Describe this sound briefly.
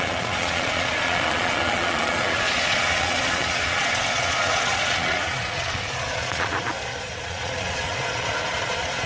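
Water from a garden hose jet spraying onto a perforated sheet-metal receiver cover and the concrete under it.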